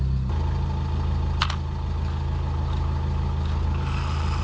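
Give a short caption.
A car engine idling steadily as the tyre creeps forward.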